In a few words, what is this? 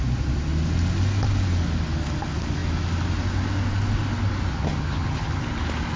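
car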